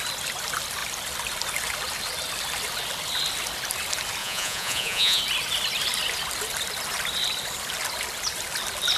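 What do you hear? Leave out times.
Steady running water like a trickling stream.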